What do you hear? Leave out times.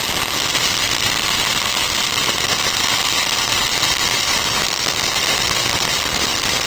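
Hobart Handler 120 MIG welder running flux-core wire, the arc crackling and sizzling steadily on steel in several runs.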